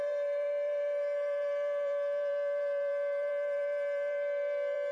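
Two animal-horn trumpets blown together in one long, steady note, with a slight lift in pitch just after it begins.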